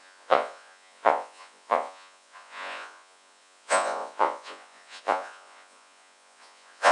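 Small rubber ball bouncing off the floor and being caught: a run of sharp thuds about a second apart, then a pause and a louder cluster of knocks near the end.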